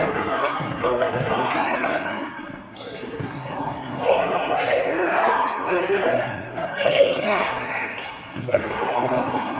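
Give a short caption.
Basketball game in a gym: the ball dribbling on the hardwood floor amid shouting voices from players and spectators, echoing in the large hall.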